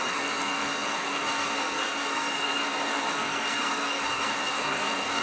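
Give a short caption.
ATEnge rechargeable electric air duster running: a loud, steady motor whine with a rush of air, first at its lowest speed.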